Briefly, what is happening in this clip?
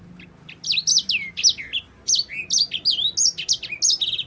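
Caged sanger (white-rumped seedeater) singing long, rapid runs of high chirps and trills, broken by a few short pauses.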